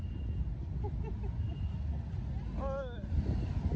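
Steady low rumble of a motorcycle in motion, its engine and wind on the microphone while riding. A voice calls out briefly about three seconds in.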